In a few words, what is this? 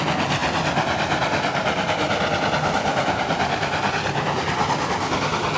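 train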